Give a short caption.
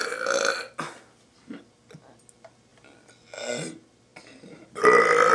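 A man burping deliberately: a short burp.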